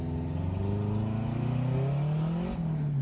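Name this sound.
car engine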